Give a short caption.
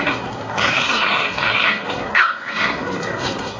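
English bulldog puppies growling and barking as they play-fight, in irregular bursts, with two short sharp barks.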